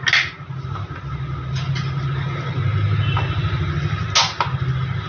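A spoon stirring a thick flour-and-water batter in a bowl, with a few sharp clicks against the bowl over a steady low hum.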